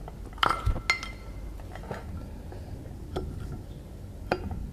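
Seal puller levering old thermostat seals out of an Evinrude 150's aluminium cylinder head: about five sharp metallic clicks and clinks spread over the seconds. The two about a second in are the loudest and ring briefly.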